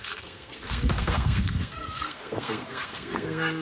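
A loud low rumble from about a second in, lasting under a second, then a short held 'ooh' from a person near the end, over faint rustling.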